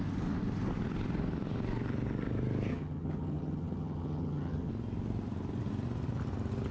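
A motor vehicle's engine running steadily close by, a low continuous rumble.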